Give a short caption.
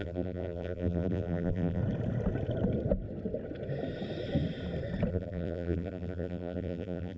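Underwater recording of a scuba diver breathing.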